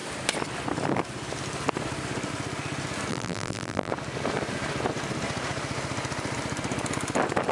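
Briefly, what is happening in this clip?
Motorcycle engine running steadily while riding at road speed, heard from the moving bike, with wind rushing over the microphone.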